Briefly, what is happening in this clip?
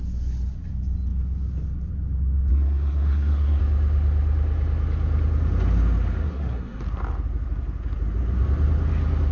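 Steady low rumble of a car on the move.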